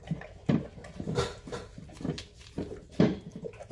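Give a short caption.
A dog eating hungrily from a stainless steel bowl: irregular wet chomping and licking, with the metal bowl knocking and ringing briefly as the muzzle pushes it around.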